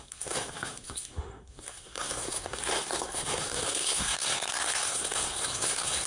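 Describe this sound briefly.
Brown paper gift wrapping being torn and crumpled by hand.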